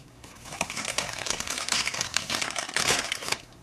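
Printed paper bag crinkling and rustling as it is handled close to the microphone, a dense run of crackles that stops just before the end.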